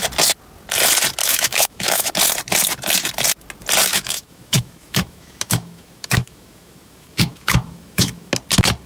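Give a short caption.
Hands kneading and squishing slime, making a string of sharp clicks and crackling pops.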